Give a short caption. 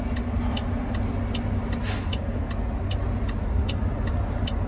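Heard from inside a Volvo semi-truck's cab: the diesel engine running with a low, steady rumble while the truck is manoeuvred.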